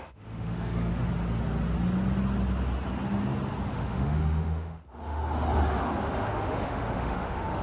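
Street traffic: a motor vehicle's engine running with a low steady hum, then general road noise after a brief drop in sound about five seconds in.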